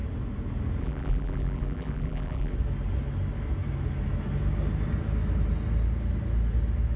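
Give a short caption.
Truck engine running steadily at low speed as the truck crawls over a rocky trail, heard from inside the cab.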